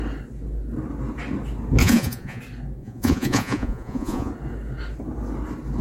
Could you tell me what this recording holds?
Sound effects > Objects / House appliances
DOORAppl-Samsung Galaxy Smartphone, CU Dishwasher Door, Open, Close Nicholas Judy TDC
A dishwasher door opening and closing.
close, dishwasher, door, foley, open, Phone-recording